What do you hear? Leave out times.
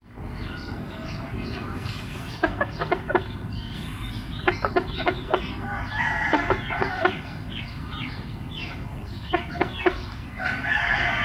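Game chickens clucking in short bursts.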